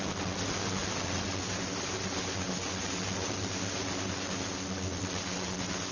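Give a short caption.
Ultrasonic cleaning tank with its liquid-circulation pump running: a steady hiss over a low hum, with a thin high whine on top.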